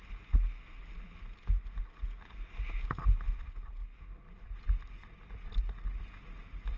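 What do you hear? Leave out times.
Wind rushing over a helmet-mounted camera as a mountain bike rolls fast down a dirt and stony trail, with tyre noise on the loose ground and frequent irregular low thuds from the bike jolting over bumps.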